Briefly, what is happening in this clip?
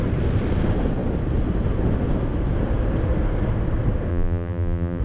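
Heavy wind noise on a helmet-mounted microphone while riding, over the 1981 Honda CB650's air-cooled inline-four engine running on its stock exhaust.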